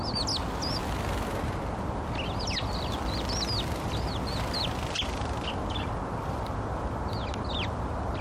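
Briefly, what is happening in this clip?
A flock of Eurasian tree sparrows chirping at a roost.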